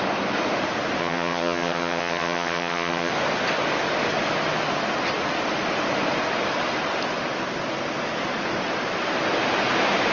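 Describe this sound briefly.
Steady rushing and splashing of open water, an even noise without any tone.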